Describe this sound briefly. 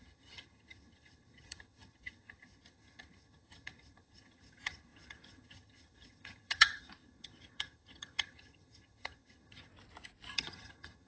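Small screwdriver turning tiny screws out of a plastic device housing: faint, irregular clicks and scrapes of the driver and the handled case.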